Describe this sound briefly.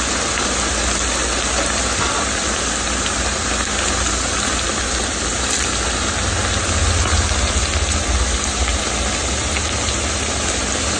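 Salmon patties frying in hot oil in a skillet: a steady sizzle with a few scattered pops.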